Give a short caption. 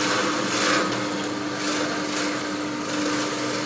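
Champion 2000+ juicer with its wheatgrass attachment running with a steady motor hum while leafy greens are fed in and crushed, giving irregular crackles and snaps.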